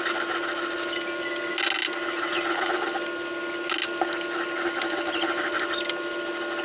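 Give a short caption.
Polyurethane being spread on a painted wooden desk top with an applicator.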